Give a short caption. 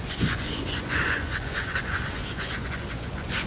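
Paintbrush bristles dabbing and scrubbing paint onto gesso-coated paper.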